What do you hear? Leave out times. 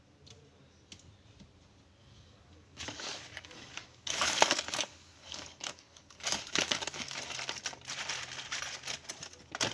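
Plastic clicking and scraping as a Dell Inspiron 3558 laptop's keyboard is pried and lifted out of its palmrest.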